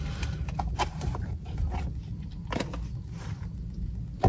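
Small clicks and crinkles of a plastic drinking straw being unwrapped and pushed through a plastic cup lid, then a loud thump near the end.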